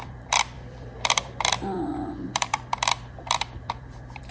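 Clicking at a computer: about a dozen sharp, irregular clicks, some in quick pairs, over a steady low hum.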